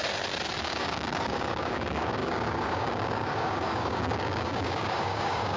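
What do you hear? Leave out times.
The Mirage volcano show erupting: a loud, steady rushing noise with a low rumble underneath, from its gas fire jets and effects.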